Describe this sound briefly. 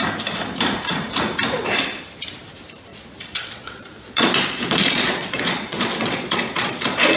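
Hand ratchet clicking rapidly as it runs down the nuts fastening a wheel spacer to an ATV hub, in two spells with a short pause between.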